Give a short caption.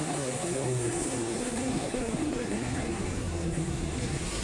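Moscow metro train braking into a station platform.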